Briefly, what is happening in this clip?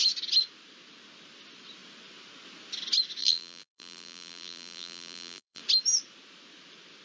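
Birds chirping.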